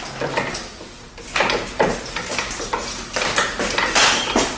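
Sharp metallic clicks and clinks, a handful spaced irregularly, from a roof crossbar's mounting foot and bracket being fitted and tightened with a small hand tool.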